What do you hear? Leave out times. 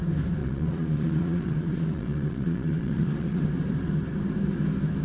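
Train running along the track: a steady noise of wheels on rails and the moving train.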